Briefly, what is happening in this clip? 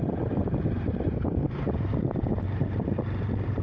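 Heavy, steady wind buffeting on the phone's microphone on a moving motorcycle, with the motorcycle's engine running underneath.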